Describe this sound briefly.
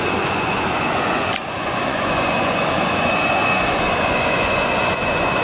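Rushing water of a river cascade.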